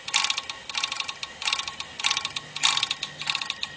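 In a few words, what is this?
hard drive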